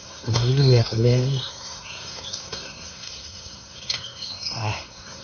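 Mostly quiet forest undergrowth. A man's low voice murmurs two short sounds about half a second in, with a few faint clicks and faint high chirps around it.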